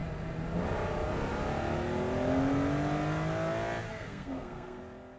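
BMW E46 M3's S54 straight-six, on its stock intake and airbox, heard from inside the cabin while the car is driven. The engine note climbs steadily in pitch under acceleration for about three seconds, drops back about three and a half seconds in, then fades out.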